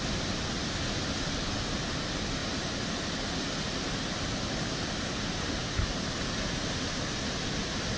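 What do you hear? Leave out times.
Large waterfall: a steady, even rush of heavy falling water.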